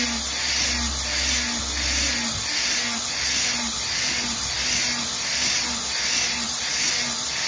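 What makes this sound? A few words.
sanding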